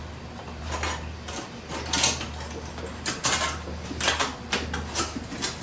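Sheet-metal sunflower petals clinking and scraping as they are bent and readjusted by hand: irregular light metallic clicks, sparse at first and more frequent from about two seconds in, over a steady low hum.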